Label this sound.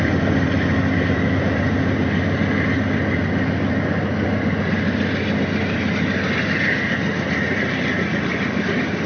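passenger train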